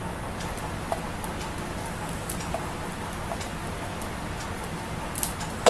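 Screwdriver tightening small screws into the plastic base of an aquarium air pump: scattered faint ticks and clicks, with two sharper clicks near the end.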